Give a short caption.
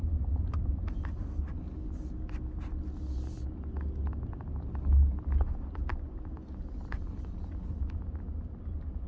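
Low, steady rumble of a car driving slowly, heard from inside the cabin.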